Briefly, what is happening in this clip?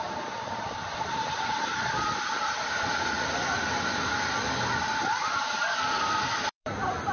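Steady rushing air noise, like wind on the microphone.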